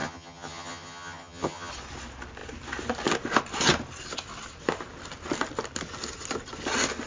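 Cardboard packaging of a camera box being handled: flaps folded back and compartments rummaged, giving irregular rustles, scrapes and taps, with a few louder ones.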